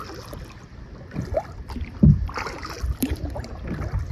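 Kayak paddling: the paddle dipping and splashing in the water in irregular strokes, with a sharp thump about two seconds in.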